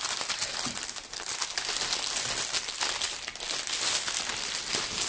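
A clear plastic sleeve and the bags of diamond-painting drills inside it crinkling steadily as they are handled and pulled apart.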